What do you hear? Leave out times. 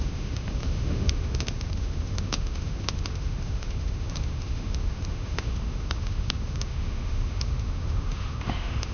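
Wood fire crackling in a small folding metal box stove: scattered sharp pops and snaps over a steady low rumble.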